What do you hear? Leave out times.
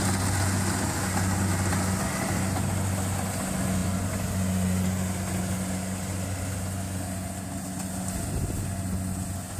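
Kubota DC-70 combine harvester running steadily while harvesting rice: a constant diesel engine drone with a low hum.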